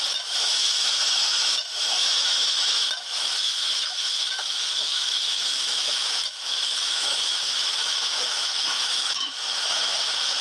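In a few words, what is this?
knocks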